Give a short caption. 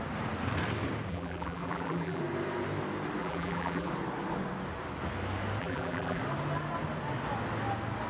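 Luxury cars driving off in city traffic: engines running and pulling away, with road noise.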